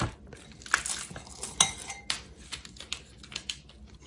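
A spoon scooping potting soil and clinking and scraping against the rim of a ceramic plant pot as soil is packed around a repotted plant: a string of light clicks and short scrapes that thin out toward the end.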